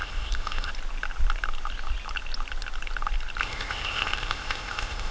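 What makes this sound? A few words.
pouring water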